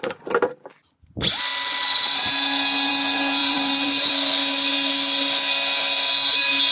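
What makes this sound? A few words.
angle grinder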